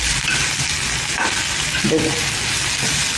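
Bitter gourd slices sizzling in hot oil in a non-stick pan while a spatula stirs them, with two sharp scrapes or taps of the spatula on the pan early on.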